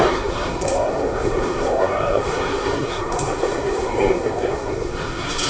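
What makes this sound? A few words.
room tone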